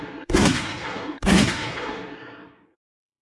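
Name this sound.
pistol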